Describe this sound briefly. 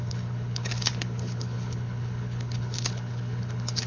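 A Horsfield tortoise biting and chewing hand-fed leafy greens: irregular small crunches and leaf-tearing clicks, some in quick runs, over a steady low hum.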